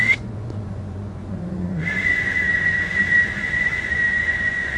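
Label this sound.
whistling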